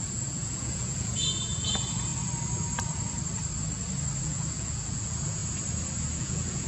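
Insects droning outdoors: one steady, high-pitched tone held throughout, over a low background rumble, with a couple of brief high chirps about one and a half seconds in.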